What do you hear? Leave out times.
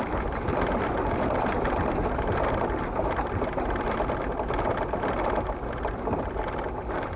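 Jeep driving along a rough dirt trail, heard from inside the cab: a dense crackle of tyres on gravel and dry leaves with small rattles and knocks over a low, steady engine hum.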